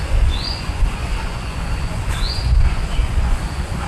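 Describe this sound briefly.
Tropical woodland ambience.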